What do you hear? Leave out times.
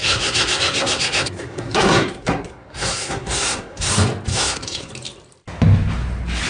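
Knife blade being washed under a running tap in a stainless steel sink, with a series of short, evenly spaced rubbing strokes as it is scrubbed.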